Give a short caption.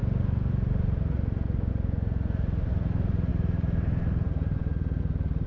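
Royal Enfield Classic 350's single-cylinder engine and exhaust running under way. The exhaust note drops and climbs again a few times as the throttle is eased off and reopened.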